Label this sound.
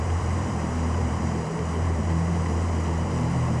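waterfall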